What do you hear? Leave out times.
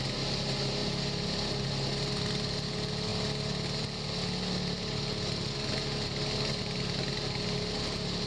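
Side-by-side UTV's engine running steadily while driving a dirt trail, its pitch shifting slightly a few times as the throttle changes.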